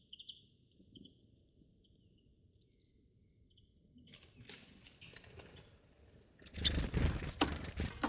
Soundscapes > Nature
BIRDMisc Birdhouse GILLE HOFEFELD ZoomH3VR 2026-01-16 Binaural Denoised
Ambisonics Field Recording converted to Binaural. Information about Microphone and Recording Location in the title.